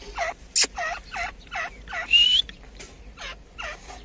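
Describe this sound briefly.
Grey francolins calling.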